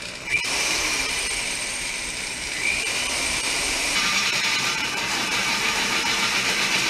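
Corded electric drill with a hole saw cutting into the steel frame. It starts about half a second in and runs steadily under load, with a high squealing metal-cutting tone.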